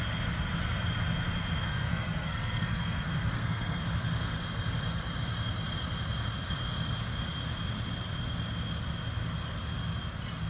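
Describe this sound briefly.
Pontoon shanty boat's outboard motor running steadily under way, a low rumble with a thin steady whine above it and water noise.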